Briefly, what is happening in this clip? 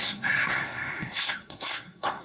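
A spoon scraping cake batter out of a steel bowl into an aluminium cake tin, metal scraping and knocking on metal in about half a dozen quick strokes.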